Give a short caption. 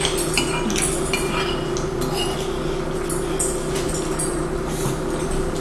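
Metal spoon clinking and scraping against a ceramic bowl of spaghetti.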